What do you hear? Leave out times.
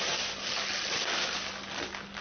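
Plastic-wrapped packets of diced ham crinkling and rustling as they are handled, with a few sharper clicks.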